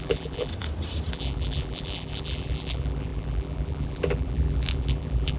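Alcohol swab rubbed along a plastic foundation pump's dip tube and collar, making a run of soft, scratchy wiping strokes.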